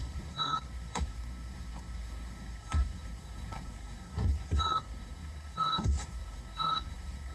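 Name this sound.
car warning chime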